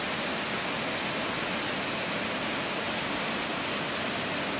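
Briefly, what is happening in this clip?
Waterfall and the white-water cascade over boulders below it: a loud, steady rush of falling water.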